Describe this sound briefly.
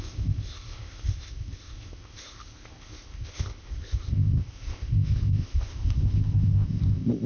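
Footsteps walking through grass.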